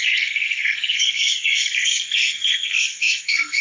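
A continuous outdoor chorus of high chirping from small wild creatures: short calls repeating several times a second without a break.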